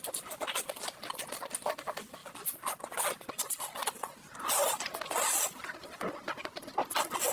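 Close-miked eating sounds: roast chicken meat torn apart by gloved hands, then wet chewing and lip smacks in quick irregular bursts. The loudest bursts come about four and a half seconds in.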